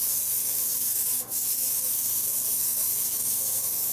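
A paint spray gun hissing steadily as it sprays paint onto a model railway carriage body. The spray stops for a moment about one and a half seconds in, then resumes.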